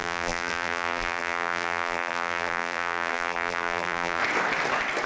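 An audience applauding, dense and steady.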